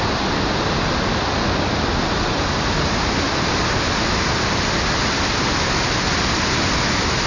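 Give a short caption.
Kegon Falls, a tall plunge waterfall, sending up a loud, steady rush of falling water.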